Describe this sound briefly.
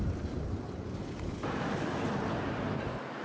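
Wind buffeting the microphone outdoors: a loud, fluctuating rumble and rush.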